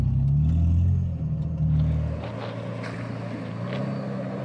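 Supercharged Jeep Wrangler's engine running under load as it crawls over a dirt rut, loud and low. About two and a half seconds in it cuts to a second 4x4's engine, quieter and steady, with scattered clicks and knocks as it creeps into a sandy trench.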